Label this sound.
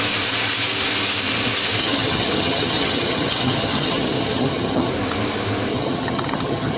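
frying food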